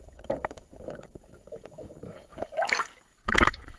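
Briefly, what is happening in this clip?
Muffled underwater sound picked up through an action camera's waterproof housing: scattered crackles, taps and gurgling of water against the case.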